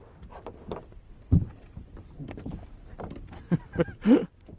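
Hollow knocks and bumps from a plastic sit-on-top kayak hull as a child shifts his feet and weight while standing in it, with one louder thump about one and a half seconds in.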